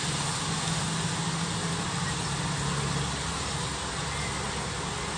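Steady background noise: a low, even engine-like drone under a constant hiss, like distant motor traffic.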